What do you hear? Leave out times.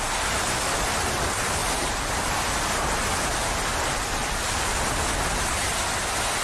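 Hurricane-force wind and driving rain, a loud, steady rush of noise with a low rumble beneath it.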